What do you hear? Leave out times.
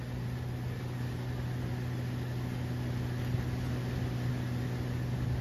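Outboard motor running steadily with the boat under way at speed, a low even hum over the rush of water from the hull and wake. It grows gradually louder.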